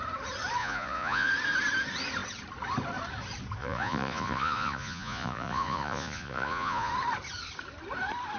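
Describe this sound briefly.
Electric motor and gear drivetrain of a Redcat Gen8 Scout II 1/10-scale RC crawler whining, its pitch rising and falling with the throttle, with splashing and knocks as it crawls through creek water over rocks.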